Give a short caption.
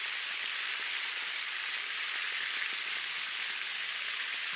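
Fish frying in hot oil in a cast-iron cauldron.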